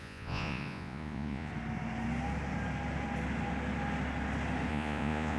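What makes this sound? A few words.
truck engine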